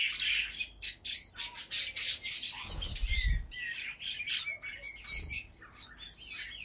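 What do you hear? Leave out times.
Small songbirds chirping and calling busily, many short overlapping calls.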